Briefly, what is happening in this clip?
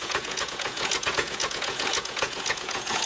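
1913 Marion-Overland's engine running at idle with a rapid, even clatter.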